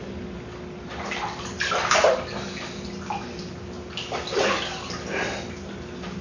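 Bathwater sloshing and splashing as a person moves their legs in a full bathtub, in two short bouts: a louder one about one to two seconds in and another about four seconds in.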